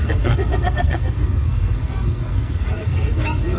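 Steady low rumble of a passenger train rolling along the track, heard from inside the dome car, under people talking.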